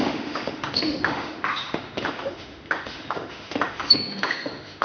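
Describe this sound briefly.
Table tennis rally.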